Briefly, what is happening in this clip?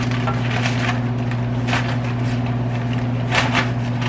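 Steady low electrical hum under scattered light knocks and rustles of hands working raw chicken thighs through flour, at irregular intervals.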